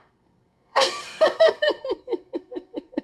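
A woman laughing in a fast run of short 'ha-ha' pulses, each falling in pitch, ending in a longer drawn-out sound. It opens with one sharp smack just before the laughter.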